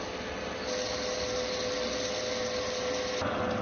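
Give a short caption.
Hafco centre lathe machining a 200 mm high-tensile steel bar: a steady running hum with a constant tone and the hiss of the cut, which changes abruptly several times.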